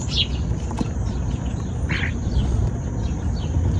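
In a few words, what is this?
sparrow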